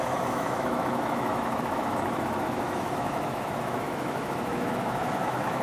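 A steady mechanical drone with faint steady tones in it, of the kind an idling engine or motor makes. It starts abruptly a moment in and holds unchanged.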